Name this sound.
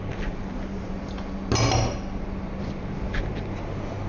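glass bowl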